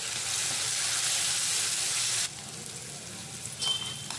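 Onion, potato and tomato pieces sizzling in hot oil in a kadai. The hiss grows louder, then cuts off suddenly about two seconds in, and quieter sizzling follows.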